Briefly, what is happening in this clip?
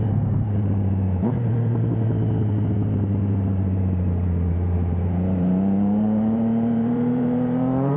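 Triumph Trident 660's three-cylinder engine breathing through a Blackwidow 200mm aftermarket exhaust while riding. The revs hold and ease off.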